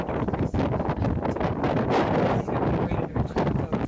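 Raging wind buffeting the microphone: a loud, gusty rush with irregular blasts.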